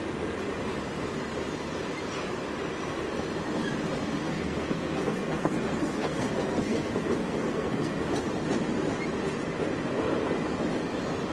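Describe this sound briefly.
Freight cars (covered hoppers and tank cars) of a long train rolling past on steel rail: a steady rumble of wheels on track with light clicks from the wheels.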